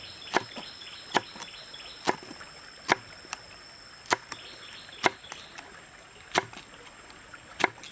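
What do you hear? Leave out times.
Kitchen knife chopping on a wooden cutting board while mushrooms and a green chili are cut.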